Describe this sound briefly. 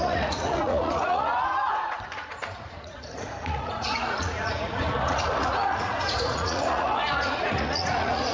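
Basketball game in a large sports hall: a basketball bouncing on the court amid players' indistinct shouts, all echoing in the hall.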